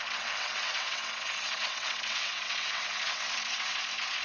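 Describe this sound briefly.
Logging skyline yarder's engine running steadily under load as it hauls a crawler dozer slung beneath the carriage along the skyline.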